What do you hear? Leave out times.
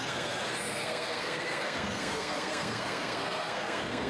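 Several 1/10-scale electric short-course RC trucks racing together, their motors whining up and down in pitch as they speed up and slow down.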